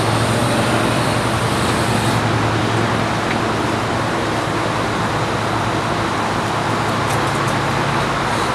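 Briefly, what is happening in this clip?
Steady engine-like hum under a haze of traffic-like noise.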